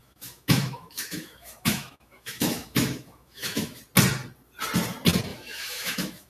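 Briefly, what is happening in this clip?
Push-ups on a foam floor mat with hands switching position.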